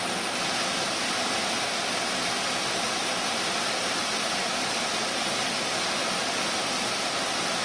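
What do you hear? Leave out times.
Waterfall rushing steadily over tiered limestone cascades.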